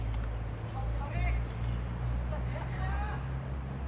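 Football players calling out on the pitch, heard from a distance as a few short shouts, over a steady low rumble.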